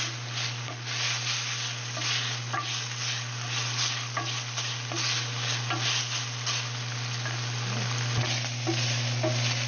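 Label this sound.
frying meat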